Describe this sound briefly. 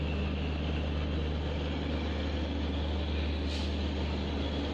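WDM-3A diesel locomotive engine running steadily with a deep, even drone.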